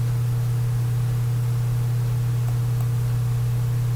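Steady low electrical hum with an even hiss underneath, unchanging throughout: background noise of the recording during a pause in speech.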